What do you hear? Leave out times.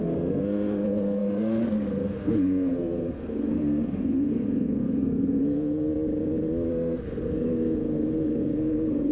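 2018 KTM 250 XC two-stroke dirt bike engine being ridden along a trail, its pitch rising and falling over and over with the throttle, with a few brief drops where the throttle is cut.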